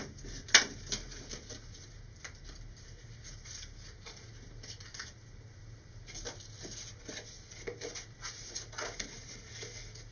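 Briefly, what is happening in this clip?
Handling noises: a thin vacuum-formed plastic wrap clicks and crackles as it is flexed and fitted around a cardboard rocket body tube, along with taps of a steel ruler and tools on a cutting mat.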